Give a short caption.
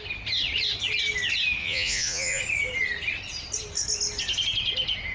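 Birds singing, many chirping calls overlapping.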